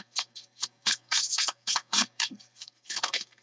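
A tarot deck being shuffled by hand: a quick, uneven run of short card sounds, about four a second.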